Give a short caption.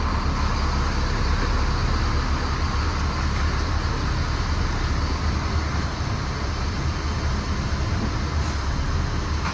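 Loud, steady engine rumble in a C-17 cargo hold as an M142 HIMARS launcher truck drives down the ramp and off the aircraft.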